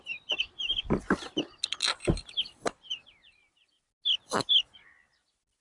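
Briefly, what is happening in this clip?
Young chicks peeping in short runs of quick, high, falling cheeps. Several louder rustling bumps come in between.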